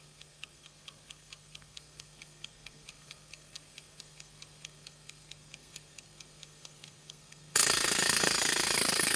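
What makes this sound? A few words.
clock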